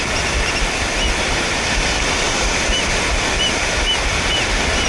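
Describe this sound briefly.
Wind rumbling and buffeting on the microphone over an even hiss of surf along the beach.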